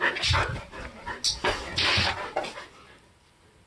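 Siberian huskies barking at passers-by outside, a quick string of short loud barks that dies away about three seconds in.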